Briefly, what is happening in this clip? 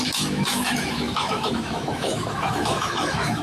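Small clicks and taps as an amber plastic turn-signal lens is pressed onto a Vespa body panel and a screwdriver fastens its screw.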